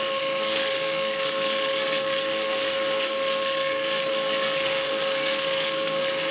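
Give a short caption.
Stick-welding arc of a 2.5 mm Esab OK 48.00 (E7018 low-hydrogen) electrode burning steadily: a continuous, even crackling hiss with a steady hum underneath.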